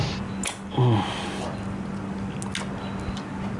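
A person sucking on a freshly cut, bleeding finger: a sharp mouth smack about half a second in, a brief low 'mm' just after, and another smack near the end, over a faint steady hum.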